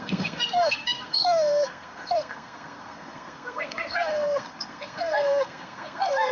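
Dog whining in a run of short, high, falling yelps, about one a second, the sound of a keyed-up, excited dog.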